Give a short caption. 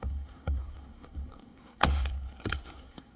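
Wood being chopped and split.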